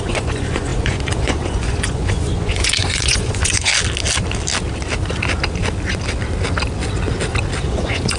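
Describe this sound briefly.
Close-up biting and chewing of grilled sausages.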